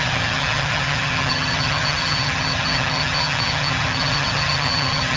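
Heavy equipment engine running at a steady speed, with a faint, high, intermittent beep from about one and a half seconds in.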